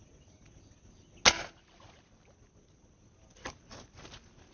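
An air gun firing a fishing dart: one sharp crack about one and a half seconds in. Later come a few short knocks and rustles as plants on the bank are brushed.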